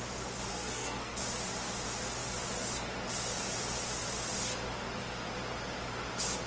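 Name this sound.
airbrush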